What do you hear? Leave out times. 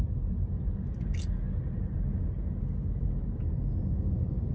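Steady low rumble of a car's engine and tyres, heard inside the cabin while driving slowly in heavy traffic.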